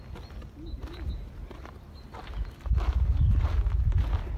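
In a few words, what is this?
outdoor ambience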